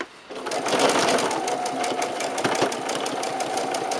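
Electric sewing machine starting after a single click about half a second in, then running steadily while stitching pieced cotton quilt fabric. It has a constant motor whine and a rapid, even ticking of the needle strokes.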